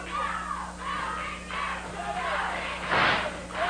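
Wrestling audience shouting and calling out, many voices overlapping, with a short louder burst of noise about three seconds in.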